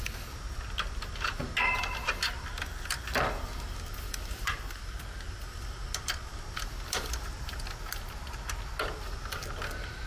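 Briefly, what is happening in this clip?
Scattered sharp clicks and light rattles of multimeter test leads and wiring being handled in an air-conditioner condenser's electrical compartment during a capacitor check with the power off, over a steady low rumble.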